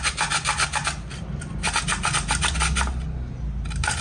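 Raw beetroot being grated on a stainless-steel box grater: quick rasping strokes, about five or six a second, in two runs with a short pause between.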